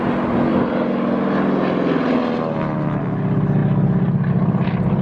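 Single-engine propeller airplane flying overhead, its engine drone dropping in pitch as it passes about two seconds in, then running steady.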